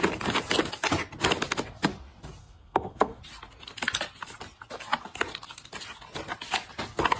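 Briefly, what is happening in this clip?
Plastic squeeze pouches being laid one after another into a plastic storage bin: a continuous run of crinkling packaging and small clicks and clacks as the plastic spout caps knock against each other and the bin.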